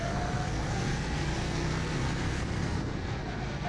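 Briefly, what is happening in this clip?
Indoor go-kart engine running hard, heard onboard, its pitch rising and falling with the throttle through the corners over a dense, steady rumble.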